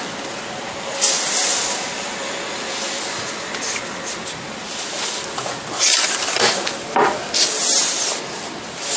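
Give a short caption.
Paper trading cards being handled and slid over a wooden table: scattered short rustles and scrapes, with a few sharp clicks.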